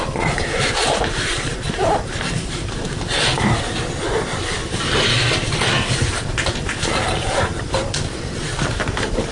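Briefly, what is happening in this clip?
Grey plastic sewer pipe fitting being twisted and pushed by hand onto an oiled pipe joint: scraping and creaking of plastic, with repeated sharp clicks.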